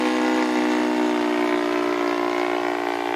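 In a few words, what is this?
model airplane engine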